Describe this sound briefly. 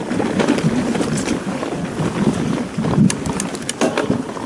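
Mountain bike riding over rough grass: an uneven rumble from the tyres and bike over the bumpy ground.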